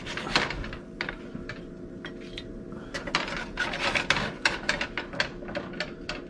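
A slotted spatula scraping and clicking against a nonstick frying pan as seared fish fillets are scooped out, with a steady low hum underneath. The scrapes come thickest about three to five seconds in.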